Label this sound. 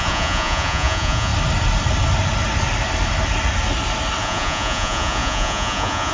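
heat gun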